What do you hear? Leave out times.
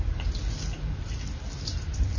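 Close-up eating sounds of a person eating rice and egg curry by hand: scattered wet mouth clicks and smacks from chewing, with soft squishing as her fingers mix the rice on the plate, over a steady low hum.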